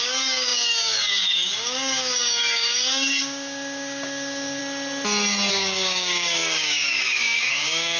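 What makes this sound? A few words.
power saw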